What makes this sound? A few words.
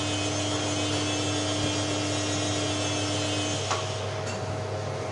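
washing machine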